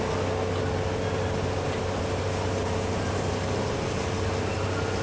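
Amusement-park miniature train's locomotive engine running steadily as the train moves along its track, a constant low hum with a steady higher tone above it.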